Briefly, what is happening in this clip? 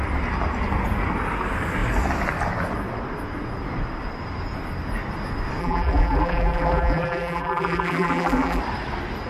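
City street traffic.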